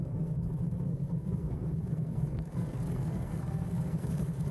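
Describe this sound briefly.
DN-class iceboat running fast over the ice: a steady low rumble from its steel runners with a noisy hiss over it.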